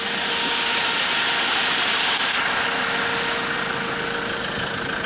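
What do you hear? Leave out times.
Off-road vehicle engine running steadily while driving slowly over a rough dirt track, with a steady whine over the rumble.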